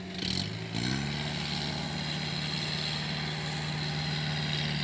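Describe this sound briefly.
Engine of rice-harvesting machinery running under load.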